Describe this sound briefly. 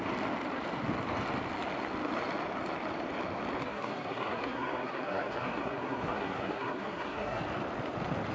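Steady outdoor city ambience: an even rush of background noise with no single event standing out.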